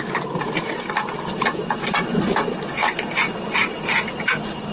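Screwdriver turning out small screws from a hard plastic remote-control case, with irregular light clicks and ticks as the screws loosen and are set down on the table.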